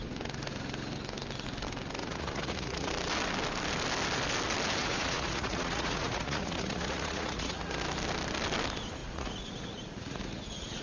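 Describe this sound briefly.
Racing go-kart's small petrol engine running hard, its note rising and falling, under heavy wind noise on the microphone.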